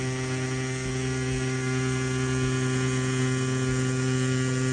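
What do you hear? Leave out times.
CNC P6 adjustable-stroke rotary tattoo pen running at about 9 volts, a steady electric buzz while the needle lines practice silicone.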